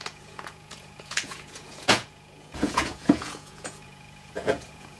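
Small plastic parts bag being handled and opened: irregular crinkles and light clicks, with the sharpest crackle about two seconds in and a few more around three seconds and near the end.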